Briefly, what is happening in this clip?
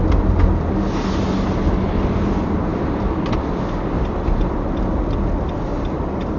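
A car driving on city streets: a steady low rumble of engine and tyre noise that swells briefly a couple of times, with a few faint clicks and rattles.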